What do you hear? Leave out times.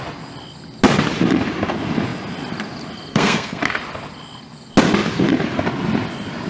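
500-gram consumer fireworks cake firing its aerial shots.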